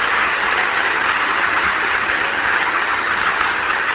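Audience applauding steadily, a dense even clapping that holds at one level throughout.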